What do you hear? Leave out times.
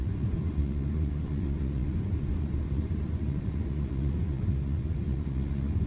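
Steady low rumble of engine and airflow noise inside an airliner cabin during the landing approach.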